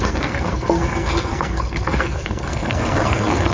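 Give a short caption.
Thick beef curry gravy bubbling as it simmers in a wide open uruli, the cooking liquid boiling down to reduce, with a couple of faint clicks.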